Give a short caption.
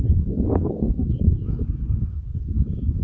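Wind rumbling on a phone microphone on an open fell: a steady, muffled low rumble with no higher sounds.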